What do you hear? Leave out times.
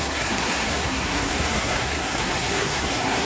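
Steady rushing of a forest stream and waterfall pouring over rocks.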